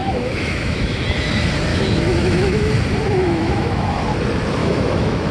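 Ocean surf washing steadily, with sea lions barking in the background: a drawn-out, wavering call about two seconds in and another weaker one near the end.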